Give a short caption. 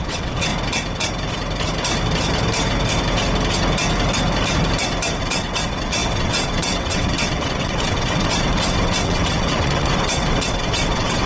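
Farmall Super H's four-cylinder engine idling steadily, heard at its vertical exhaust stack, with a rapid, even tapping from the hinged rain cap flapping on the exhaust pulses.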